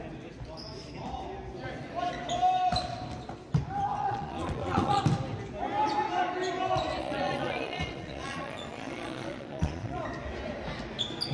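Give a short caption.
Volleyball rally in a large gym: several sharp, irregular smacks of the ball being hit, echoing in the hall, with voices calling out around the court.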